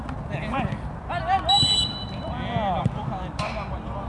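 Players shouting on a football pitch, with a short, loud, steady whistle blast about two seconds in, which is the sound of a referee's whistle. A single sharp knock comes about three seconds in.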